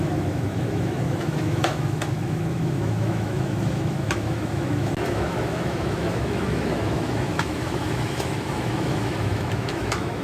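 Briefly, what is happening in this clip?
Steady low rumble of a pedestal fan and shop noise, with a few short clicks and slaps scattered through it as roti dough is patted out and pressed onto the clay tandoor wall.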